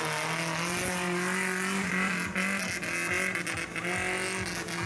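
Off-road buggy engine running hard at high revs, its pitch holding fairly steady with small rises and dips, then dropping away near the end.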